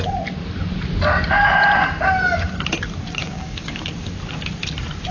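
A rooster crowing once, about half a second in, lasting about a second and falling in pitch at the end, with a few fainter short calls and some sharp clicks around it.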